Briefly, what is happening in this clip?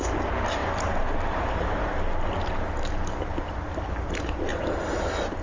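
Close-miked eating of spicy pork noodle soup: thin rice noodles slurped with broth, chewing, and chopsticks and a metal spoon clicking against the ceramic bowl, over a low steady hum.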